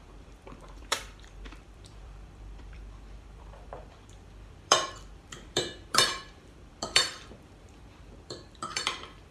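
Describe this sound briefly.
Metal knife and fork clinking and scraping on a dinner plate while cutting food.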